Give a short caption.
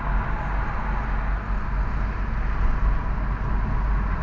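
Road noise inside a moving car's cabin.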